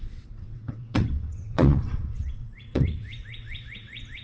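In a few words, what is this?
timber knocks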